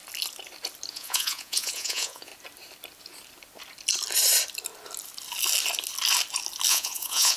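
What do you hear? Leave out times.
Close-up chewing and crunching of a mouthful of Thai spicy cucumber salad eaten by hand.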